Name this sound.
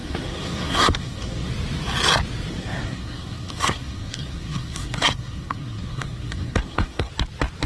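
food pounding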